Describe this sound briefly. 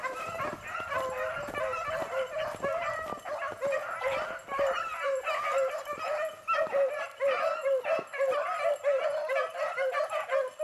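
A pack of beagles baying together in full cry as they run a rabbit's track, a dense chorus of overlapping cries.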